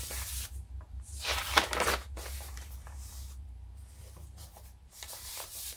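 Pages of a handmade junk journal being turned and handled: three soft paper rustles, one at the start, one about one and a half seconds in and one about five seconds in, over a faint steady low hum.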